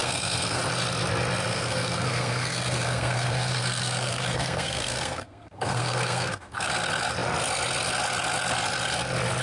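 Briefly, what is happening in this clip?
Scroll saw running and cutting through a stack of three thin hardwood boards.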